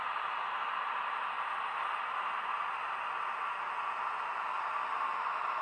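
Sound decoder in an Acme model of the FS E444 electric locomotive, playing through its small onboard speaker as the model moves off slowly: a steady hiss like the real locomotive's cooling blowers. It grows slightly louder, with faint steady tones coming in near the end.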